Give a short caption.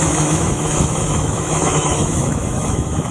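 Small drone's electric motors and propellers buzzing steadily while it hovers, heard close up from a camera mounted on the drone, with a bright hiss over the buzz.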